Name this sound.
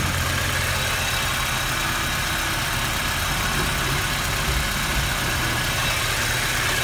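car engine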